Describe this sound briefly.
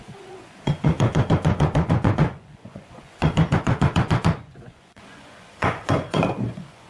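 Hammer striking a chisel on wood in several quick runs of taps.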